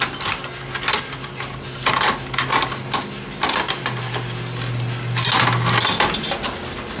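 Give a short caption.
Irregular clicks and taps of plastic laptop casing parts and a small screwdriver being handled while the laptop is taken apart, with several clusters of quick sharp clicks.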